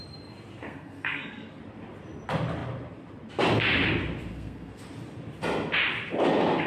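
Pool shot on a tournament table: a sharp click of the cue and balls about a second in, then several heavy thuds and rumbles as pocketed balls drop and roll through the table's ball-return channel.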